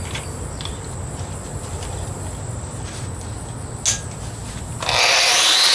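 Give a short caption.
Angle grinder grinding the steel shell of a propane tank, a loud, steady, hissing grind over the motor's hum.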